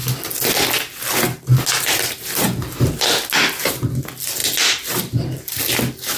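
A large lump of sticky slime being kneaded and squeezed by hand on an aluminium tray: irregular squelches and sticky pops, several each second.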